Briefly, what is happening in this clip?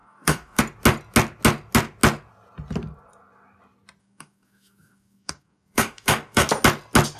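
A hammer tapping a pin punch to drive out the retaining pin that holds the firing pin in a Ruger 10/22 bolt. First comes a run of about eight sharp taps and a duller knock.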